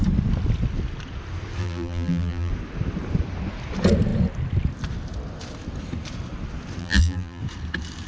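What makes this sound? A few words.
wind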